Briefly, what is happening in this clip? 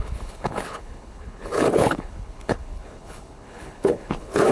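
Snow shovel scraping and pushing through snow in repeated short strokes.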